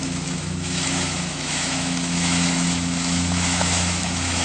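A steady, low engine drone that holds without a break, with a faint hiss above it.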